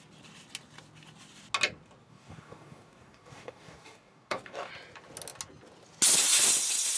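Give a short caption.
Scattered clicks, taps and scrapes of hand tools on the plastic clips and connector of an exhaust NOx sensor's wiring harness, and a wrench on the sensor.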